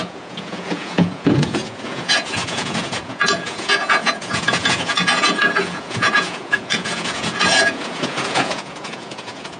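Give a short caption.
A cloth rag rubbing and wiping a steel knife blank on a metal workbench.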